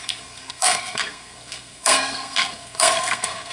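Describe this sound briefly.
Six tensioned steel electric-guitar strings snipped one after another with diagonal cutters.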